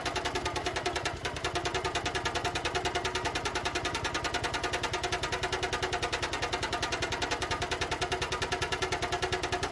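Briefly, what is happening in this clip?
1971 John Deere 140 H3 garden tractor's single-cylinder Kohler engine idling steadily.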